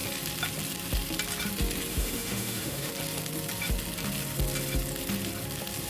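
Cauliflower florets sizzling in hot oil in a nonstick wok, turned over and tossed with a spatula.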